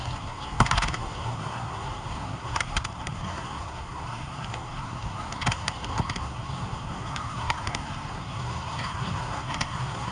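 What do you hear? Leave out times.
A vehicle travelling along a rough gravel lane.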